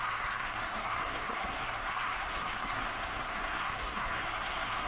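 Model train running along the track under an onboard camera: a steady mechanical rumble and whir of wheels and motor, with a few light clicks near the end.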